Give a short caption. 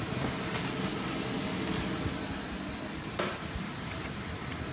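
Side seal shrink wrapper and shrink tunnel running.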